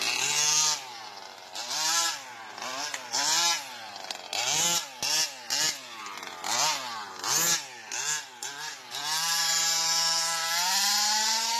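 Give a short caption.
Small two-stroke engine of a large radio-controlled buggy, revved in repeated short blips as it drives off and turns.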